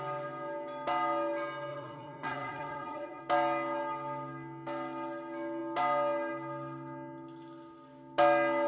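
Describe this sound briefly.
Church bells ringing: repeated strikes, each ringing on over a steady low hum.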